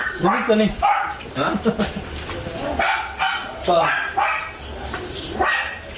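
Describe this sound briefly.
Several excited voices talking and laughing, with a dog barking at intervals.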